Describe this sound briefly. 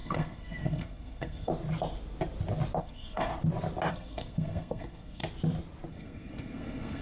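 Scattered knocks and clinks of kitchenware as atta dough for luchi is mixed in a steel bowl and rolled out with a rolling pin.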